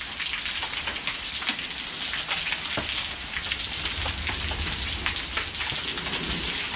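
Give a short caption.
Heavy rain mixed with hail, falling steadily onto a concrete driveway and nearby surfaces, with many sharp ticks of hits.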